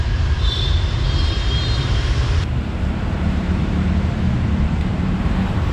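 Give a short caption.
Road traffic running past on a busy street: a steady low rumble of passing cars and motorbikes.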